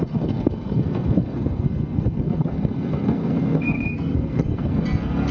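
7¼ inch gauge miniature ride-on railway train running, its wheels rattling and clicking over the rail joints. A brief high-pitched squeal comes about three and a half seconds in.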